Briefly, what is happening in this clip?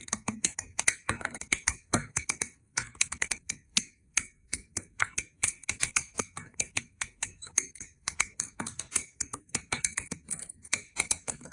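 Hobby nippers snipping plastic model-kit parts off their runners, a rapid, continuous run of sharp clicks and snaps.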